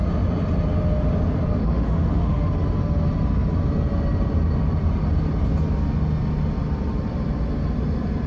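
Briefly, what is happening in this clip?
City bus on the move, heard from inside the passenger cabin: a steady engine and road rumble with a thin whine that slowly falls in pitch.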